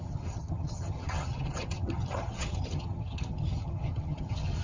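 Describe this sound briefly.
Telescopic fibreglass mast sections sliding and rubbing against each other as they are pulled out one by one, with a few light clicks.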